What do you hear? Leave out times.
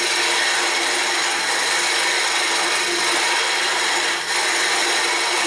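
Roughing gouge cutting a spinning curly maple and walnut handle blank on a wood lathe: a steady scraping of wood being peeled off, over the lathe's steady hum.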